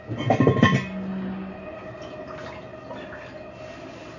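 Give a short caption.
Stainless steel wash basket of an Admiral top-load washer being worked loose and lifted out of the plastic outer tub.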